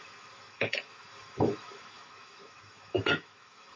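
Cookware clinks and knocks from a wooden spoon and the lid of an enamelled cast-iron braiser. There is a double clink about a second in, a duller knock shortly after, and a last bright clink near the end as the lid goes on the pan.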